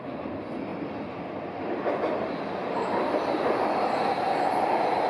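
Hokuriku Shinkansen Hakutaka bullet train running into the station platform, its running noise growing louder as it nears. A steady whine comes in about three seconds in.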